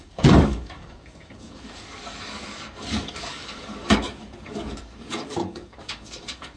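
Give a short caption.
Cardboard shipping boxes holding pigeons being handled and opened: scattered scrapes and clicks.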